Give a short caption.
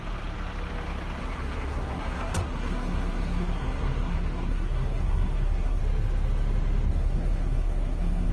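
Diesel engine of a 2001 International 4900 dump truck idling steadily. There are a few sharp clicks.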